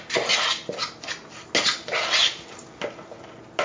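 Metal fork mixing raw seasoned ground beef in a plastic mixing bowl: irregular scrapes and taps of the fork against the bowl, with a short lull before a last sharp scrape near the end.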